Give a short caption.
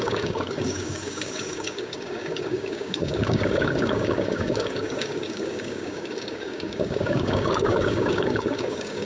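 A scuba diver breathing through a regulator underwater: a short high hiss on each inhalation.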